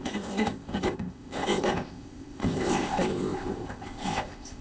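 Metal stovetop moka pot being screwed together: the upper chamber is twisted onto the base, its threads rasping and rubbing in two stretches.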